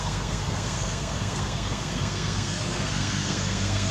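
Steady outdoor background noise, an even hiss over a low, continuous hum like a distant engine, with no distinct sound from the monkeys.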